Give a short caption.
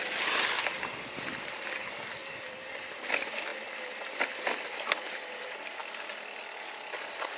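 E-bike's mechanical clicking and rattling, irregular sharp clicks over a hiss, with a faint steady tone underneath for most of the time.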